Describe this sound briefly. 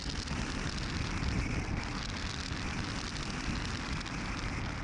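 Steady rush of wind buffeting the onboard camera's microphone on a flying Easystar 2 RC plane, with a faint wavering high whine from its electric pusher motor and propeller.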